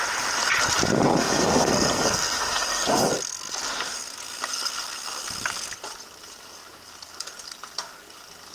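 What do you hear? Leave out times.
Mountain bike riding down a rough dirt and rock trail: the bike rattles over the bumps.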